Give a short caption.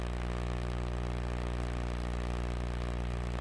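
Steady electrical hum with many overtones and a faint hiss, unchanging throughout: background hum on the audio track of a silent signed recording.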